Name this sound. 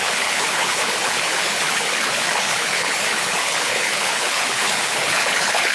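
stream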